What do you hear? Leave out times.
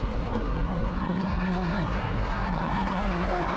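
BMW 330d E93 convertible's 3.0-litre straight-six diesel running at speed with the roof down, heard from the driver's seat.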